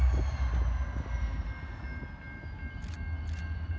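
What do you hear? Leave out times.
Pair of diesel helper locomotives, Illinois Central and Bessemer & Lake Erie units, passing with a deep engine rumble and a high steady whine.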